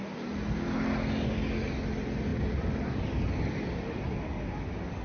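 Old Alexandria electric tram running past close by, a steady rumble of the tram on its rails that builds about half a second in, with a hum held over the first couple of seconds.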